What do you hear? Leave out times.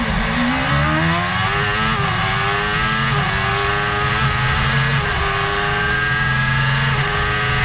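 Silver Car racing car's engine heard from inside the cockpit, launching and accelerating hard.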